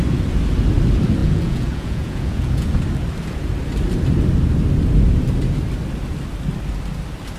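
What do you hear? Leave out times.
Steady rain falling with thunder rolling underneath.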